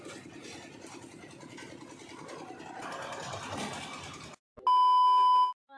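A concrete mixer's engine running steadily for about four and a half seconds, with a change in the sound about three seconds in. After a brief gap comes a loud, steady single-tone beep lasting under a second.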